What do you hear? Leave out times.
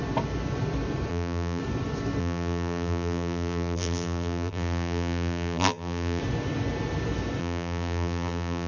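Steady low mechanical hum throughout.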